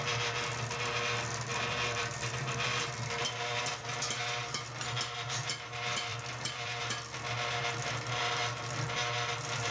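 Electric-motor-driven half-bag chain-type mortar mixer running: a steady hum from the motor and belt drive, with irregular rattling clicks throughout.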